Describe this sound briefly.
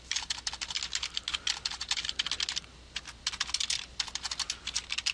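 Typing on a computer keyboard: a fast run of key clicks.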